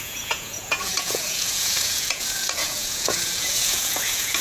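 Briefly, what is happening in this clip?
Food sizzling in hot oil in an iron kadai while a spatula stirs it, with frequent sharp clicks and scrapes of the spatula against the pan.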